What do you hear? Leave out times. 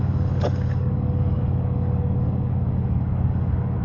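A steady, low, engine-like hum that fades slightly.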